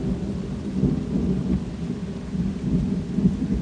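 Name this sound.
thunderstorm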